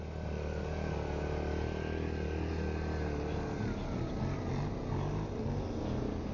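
Yamaha Grizzly 700 ATV's single-cylinder four-stroke engine running steadily under load as the quad climbs a dirt trail, with the engine note wavering a little about halfway through.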